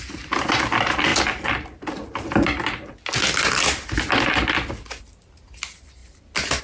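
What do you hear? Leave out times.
A deck of tarot cards being shuffled by hand: several bursts of cards sliding and rustling against each other, a short pause.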